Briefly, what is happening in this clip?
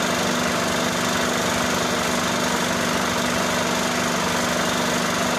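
Cine film projector running: a steady mechanical whirr and hum that does not change.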